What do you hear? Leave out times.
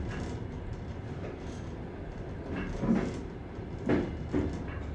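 Passenger train wheels knocking over the rail joints of jointed track, heard from inside the car's vestibule.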